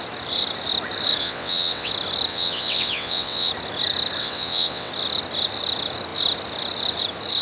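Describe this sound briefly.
Crickets chirping in a steady, rapidly pulsing high-pitched chorus.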